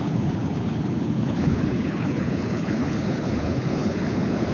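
Heavy ocean surf, waves of about two metres breaking offshore and foaming up the sand in a steady rush of water.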